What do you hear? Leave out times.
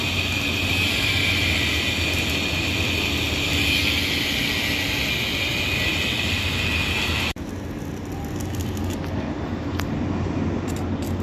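Stick (arc) welding on a steel drain-grate frame: a steady crackling hiss from the arc over a low hum.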